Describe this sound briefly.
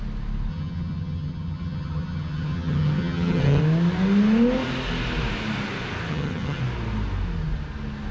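Nissan Skyline 400R's 3.0-litre twin-turbo V6 revved in place through a NISMO Sports Titanium Muffler, heard from just behind the tailpipes.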